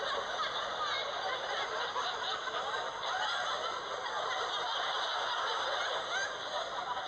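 A crowd laughing: many people chuckling and laughing together in a dense, continuous wash, swelling a little around the middle.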